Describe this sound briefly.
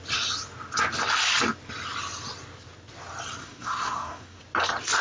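Cardstock folded in half being pressed and smoothed flat by hand to crease the fold: a faint series of papery rubbing swipes, about six of them, with a few light ticks of paper against the cutting mat.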